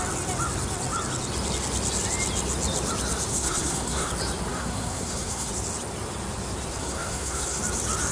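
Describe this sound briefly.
Field ambience of a chorus of crickets and other insects, a steady high pulsing hiss, with clusters of short high chirps.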